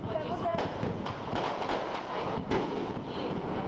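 Aerial firework shells bursting in quick succession: a string of sharp bangs, the loudest nearly three seconds in.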